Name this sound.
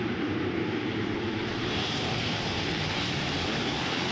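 motocross bikes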